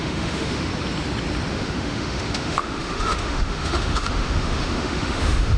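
Steady rushing noise with a few light metallic clicks about two and a half and three and a half seconds in as a pot is set onto a canister gas stove. A low rumble swells near the end.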